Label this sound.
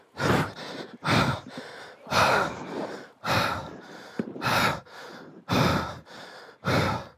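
breathing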